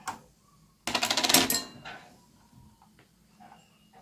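Small tools handled on a workbench: a click, then about a second in a loud metallic rattle and clatter lasting under a second, followed by a few faint clicks.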